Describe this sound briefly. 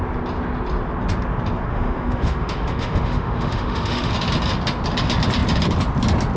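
Bicycle riding along a trail with low wind and rolling rumble on the camera microphone.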